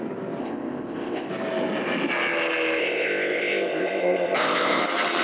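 Vehicle engine and traffic noise on a street. About two seconds in, a steady pitched tone joins it, and the sound changes abruptly near the end at an edit.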